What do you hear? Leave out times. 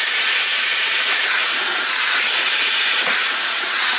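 Dyson Supersonic hair dryer blowing, a steady airy hiss as it dries a section of hair held on a round brush.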